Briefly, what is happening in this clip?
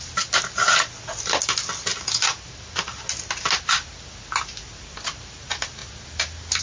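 Screwdriver prying a tablet's plastic back cover off at its seam: a run of sharp clicks and snaps as the case clips give.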